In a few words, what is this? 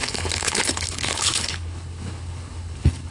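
plastic packaging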